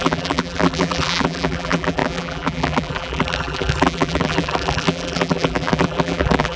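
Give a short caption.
Many fireworks going off at once in a dense, unbroken barrage of bangs, pops and crackles, with a few falling whistles.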